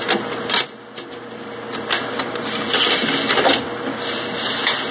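Computer DVD drive loading a disc: clicks and a clunk as the tray closes on the disc, then a steady whir that builds as the disc spins up, with more clicks from the drive mechanism.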